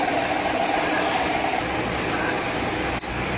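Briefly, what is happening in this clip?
Chef's knife cutting through a peeled white radish onto a plastic cutting board: two sharp knocks.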